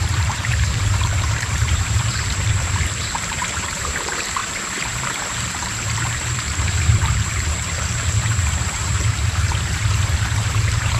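Shallow stream water running and trickling over stones, a steady crackling wash with a low rumble underneath and a thin steady high tone.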